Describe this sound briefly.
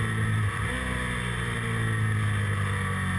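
Motorcycle engine and wind noise picked up by a camera mounted on the bike.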